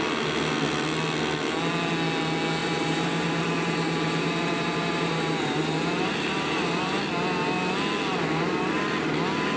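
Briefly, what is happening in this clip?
Engines running: a steady, deep engine hum underneath a higher engine note whose pitch wavers up and down throughout, with no pause.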